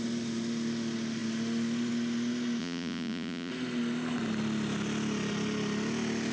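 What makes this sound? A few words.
tractor engine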